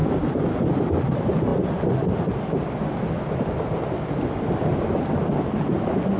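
Muddy floodwater rushing down a street, with a steady low churning, as rain falls.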